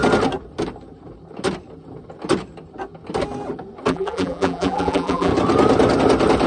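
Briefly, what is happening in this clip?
Brother PE800 embroidery machine stitching a design: fast needle strokes under a motor whine that glides up and down in pitch as the hoop moves.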